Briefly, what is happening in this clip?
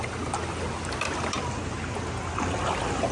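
Small boat's motor running steadily over rushing floodwater.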